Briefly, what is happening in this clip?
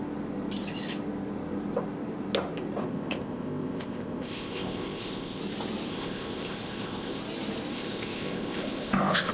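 Dishes clinking and clattering at a kitchen sink.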